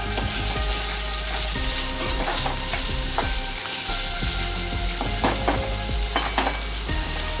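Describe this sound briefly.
Sliced onions sizzling in hot oil in a kadhai, sautéing until soft. A steel spatula stirs them, scraping and clinking against the pan now and then.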